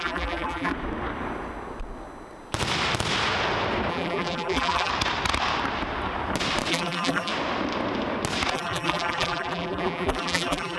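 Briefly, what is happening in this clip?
Aerial fireworks display.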